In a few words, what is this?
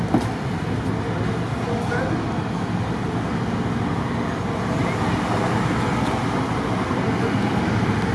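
traffic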